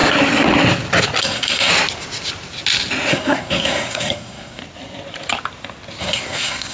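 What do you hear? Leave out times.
Hands handling packaging in a cardboard box.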